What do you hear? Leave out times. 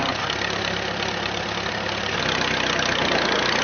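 Vintage Fordson Standard tractor's four-cylinder side-valve petrol-paraffin engine running steadily under load, pulling a trailed plough.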